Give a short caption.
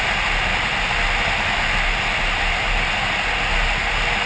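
Air rushing past the camera on a Multiplex Xeno RC flying wing as it glides.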